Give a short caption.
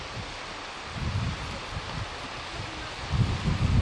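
Wind buffeting the camcorder microphone in low rumbling gusts over a steady hiss.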